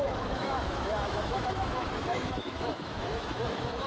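Several bystanders talking at once, with a steady low rumble underneath.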